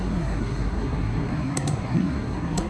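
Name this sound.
computer mouse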